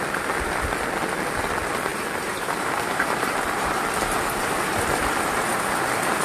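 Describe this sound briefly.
Heavy rain falling steadily, an even, unbroken hiss of downpour with no let-up.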